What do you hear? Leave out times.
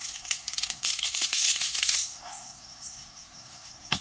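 Steady high-pitched drone of forest insects.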